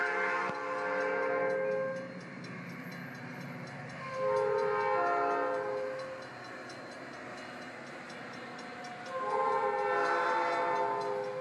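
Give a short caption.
Metra commuter train's diesel locomotive horn blowing five blasts at a grade crossing, the fourth one short, over the steady rumble of the passing train.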